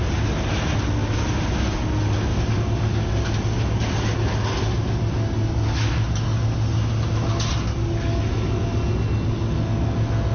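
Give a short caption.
A large engine running steadily with a deep, even rumble and a constant hum, with a few short clanks and rattles over it.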